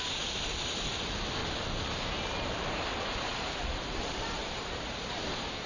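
Sea surf washing and foaming around shoreline rocks: a steady rush of water with a low rumble underneath.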